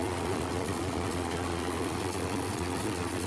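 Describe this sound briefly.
Yanmar AW82V rice combine harvester running under load as it cuts and threshes rice: a loud, steady engine and machinery drone.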